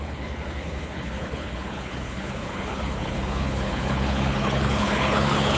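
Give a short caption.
Engines of WWII-era military vehicles driving slowly past close by, one after another.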